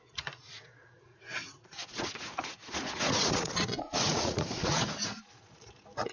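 Handling noise against the webcam's microphone: loud rustling and scraping for about three seconds, with a short break in the middle, followed by a few clicks near the end.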